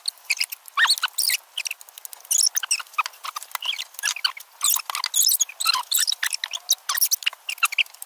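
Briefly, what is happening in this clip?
Irregular small wet clicks, smacks and crunches of people eating durian flesh close by, mixed with the scrape and crack of a knife working open spiky durian husks.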